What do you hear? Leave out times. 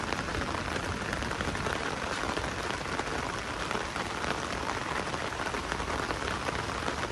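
Heavy rain falling steadily, an even, unbroken hiss with no let-up.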